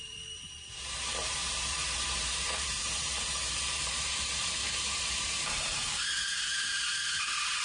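Shop compressed air rushing through an Airlift venturi coolant purge tool, a loud steady hiss as it pulls vacuum on the truck's cooling system to clear airlocks before refilling. The hiss grows louder about half a second in, steps up again near the end, then cuts off sharply.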